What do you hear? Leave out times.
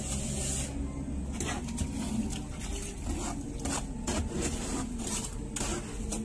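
Plastering trowel spreading and scraping cement mortar over a lightweight concrete block wall: a series of short, irregular scrapes.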